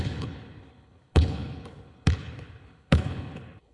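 A basketball bouncing on a hard floor four times at uneven intervals, each bounce ringing out briefly with a small rebound tap after it.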